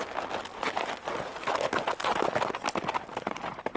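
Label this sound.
cattle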